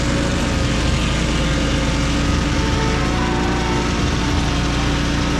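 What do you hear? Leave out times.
Engine of a Mahoe Minimax circular-blade sawmill running steadily under load as the blade cuts along a white oak log, with the steady noise of the saw in the wood.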